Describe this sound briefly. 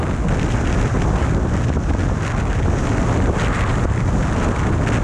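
Steady wind rushing over the microphone of a camera on a 2017 Harley-Davidson Street Glide Special at highway cruising speed, with the low drone of the bike's engine underneath.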